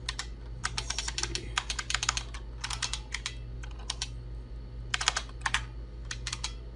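Keys being typed on a computer keyboard in short, irregular bursts of clicks, over a steady low hum.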